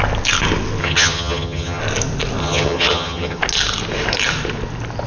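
A person chewing food with the mouth close to the microphone. Sharp, crisp clicks of chewing come about one or two a second.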